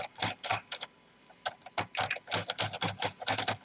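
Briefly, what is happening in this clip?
Irregular light clicks and taps of a screwdriver and fingers on the laptop's plastic case and a small screw, taking out the screw under the keyboard.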